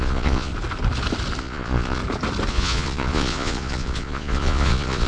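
Hardtail mountain bike riding fast over leaf-covered dirt singletrack: tyres crunching through dry leaves, with frequent rattles and knocks from the bike over bumps and a steady low rumble.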